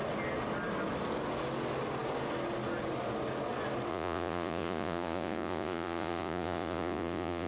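A pack of dirt-track street stock race cars with engines running hard around the oval: a steady, loud blend of engines whose pitch wavers up and down as the cars pass.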